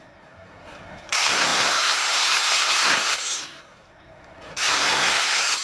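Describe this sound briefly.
Irregular knocking and scraping.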